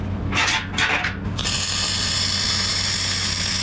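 Brief metal clatter as the hinge and clamp are handled, then about one and a half seconds in, a MIG welding arc strikes and runs with a steady crackling hiss for about two and a half seconds, welding a steel hinge barrel onto a square steel tube.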